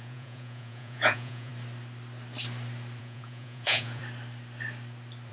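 A steady low electrical hum, broken by four short, sharp breathy noises about a second apart; the one about three and a half seconds in is the loudest.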